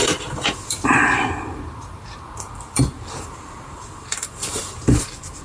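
A few faint, sparse clicks and a short soft rustle about a second in, from quilt fabric being handled while a needle and thread are worked through the layers by hand.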